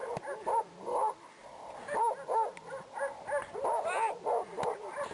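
Central Asian Shepherd Dog (alabai) barking in a rapid series, two or three barks a second with a short lull partway, the aggressive barking of a leashed dog lunging at a decoy in protection work.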